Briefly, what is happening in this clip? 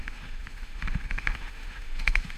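Mountain bike riding over a snow-covered trail, picked up by a camera mounted on the bike: the tyres rolling through snow with a steady low rumble, and many short clicks and knocks as the bike rattles over bumps.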